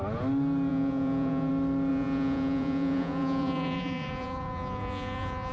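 Snowmobile engine running at high revs under throttle, its pitch dipping and climbing back near the start, then held steady, shifting slightly about two and a half to three and a half seconds in.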